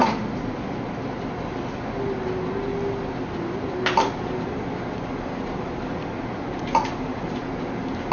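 Steady background hiss of the exam room with three short, sharp clicks: one right at the start, one about four seconds in and one about seven seconds in, and a faint low hum in the middle.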